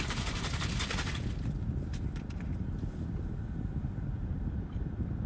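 A bottle of orange drink shaken hard for about a second and a half, the liquid sloshing and rattling inside. It is heard over a steady low rumble in the car's cabin.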